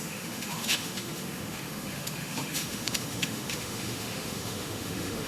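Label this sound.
outdoor ambience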